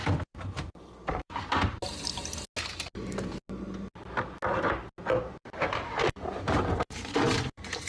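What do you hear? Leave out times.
Produce and eggs being set into clear plastic fridge organizer bins: a string of short knocks and clatters on hard plastic, chopped into quick bursts with sudden silent gaps between them.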